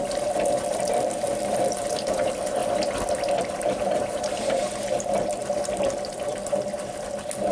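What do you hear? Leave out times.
Red-hot steel straight-razor blade, coated in clay, quenched in used motor oil for hardening.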